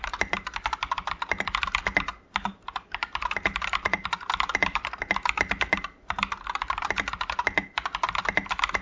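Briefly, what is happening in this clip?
Fast typing on an SK87 tenkeyless mechanical keyboard fitted with stock, unlubed Akko CS Ocean Blue switches and doubleshot ABS keycaps in an ABS plastic case. The key clacks run on steadily.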